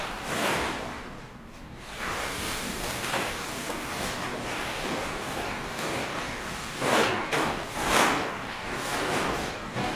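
Large fabric sculptures being swung, flapped and dragged across the floor: a continuous rustling swish with several louder whooshes, two near the start and two more past the middle.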